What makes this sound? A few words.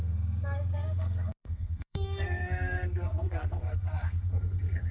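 UTV engine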